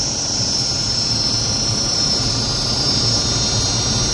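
Inverter AC rotary compressor running steadily on a bench test, driven by the repaired inverter PCB, with a steady high whine over a low hum; the even running is the sign that the board is working. A low mains hum comes in about four seconds in.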